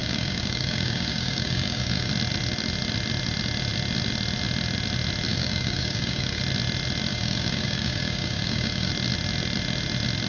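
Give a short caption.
Quantum ProDrive LPS 270AT 3.5-inch hard drive's head actuator seeking continuously through test seek patterns, a dense buzzing chatter over a steady high hum.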